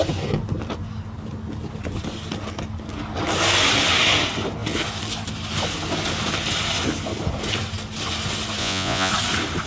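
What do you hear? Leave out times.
Car sponges full of thick, creamy soap foam being squeezed by hand: wet squelching and crackling of the suds in several long squeezes.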